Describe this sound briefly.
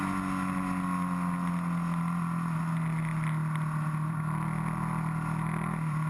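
Motorcycle engine heard from on board at riding speed, its pitch falling and rising as the rider eases off and opens the throttle through the bends.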